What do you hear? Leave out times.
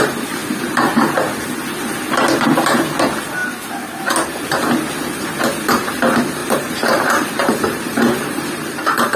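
Irregular clicks, taps and knocks of wooden and plastic parts being handled and fitted on a plywood table-saw fence jig, coming in uneven clusters with short pauses.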